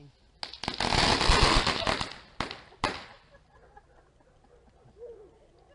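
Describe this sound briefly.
A consumer ground firework going off.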